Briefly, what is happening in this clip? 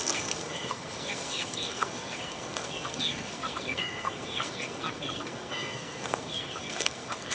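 Chickens making faint, short, high chirping calls, many in a row.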